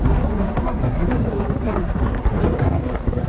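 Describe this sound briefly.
Loud, steady wind buffeting the microphone over the low rumble of a vehicle travelling at highway speed.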